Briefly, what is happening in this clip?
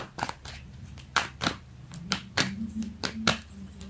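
A deck of tarot cards being shuffled by hand.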